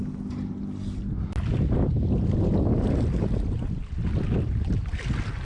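Wind buffeting the microphone, with small waves washing and splashing against the jetty rocks.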